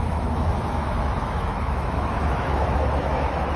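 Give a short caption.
Steady rumble and hiss of road traffic from a nearby road, running evenly without a break.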